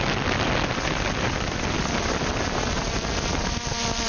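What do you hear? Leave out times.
DJI F550 hexacopter's electric motors and propellers heard from the onboard camera, mixed with heavy wind rumble on the microphone.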